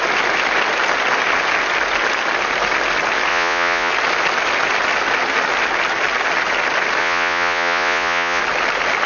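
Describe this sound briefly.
A large audience applauding to welcome a speaker just introduced.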